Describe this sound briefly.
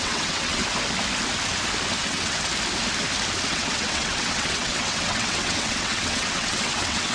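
Running water rushing steadily, without a break.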